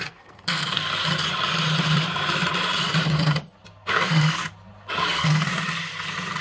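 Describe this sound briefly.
Wood lathe running while a hand-held turning tool scrapes and hollows the inside of a spinning segmented wooden vessel: a steady rasping cut over the lathe's low motor hum. The cutting stops briefly several times.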